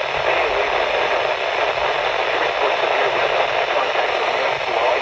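Midland NOAA weather alert radio tuned to 162.525 MHz giving a steady hiss of static, the sound of weak reception of the weather broadcast.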